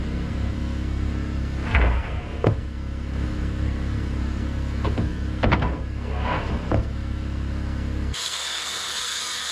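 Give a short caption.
Circular saw running and cutting ZIP sheathing panels.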